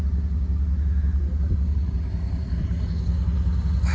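Vehicle engine idling steadily, a constant low rumble.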